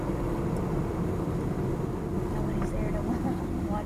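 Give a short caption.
Steady road and engine noise inside a moving car's cabin at highway speed, with faint low voices in the background.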